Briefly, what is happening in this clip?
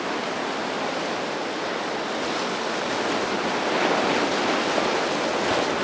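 Ocean surf.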